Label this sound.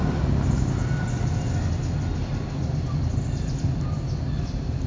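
vehicle engine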